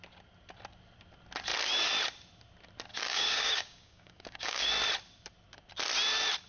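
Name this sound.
cordless drill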